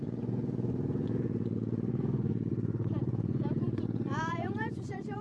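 A motorcycle passing close by. Its engine note builds to its loudest about halfway through, then fades away.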